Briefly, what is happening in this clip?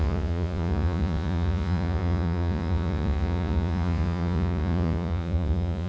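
FPV quadcopter's electric motors and propellers whining, with several tones at once whose pitch shifts and wavers up and down as the throttle changes.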